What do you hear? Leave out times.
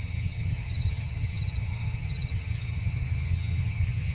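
Crickets chirping.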